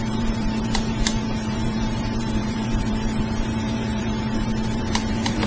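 Steady electrical hum with a thin higher tone above it, and a few faint sharp clicks, two close together early and two more near the end.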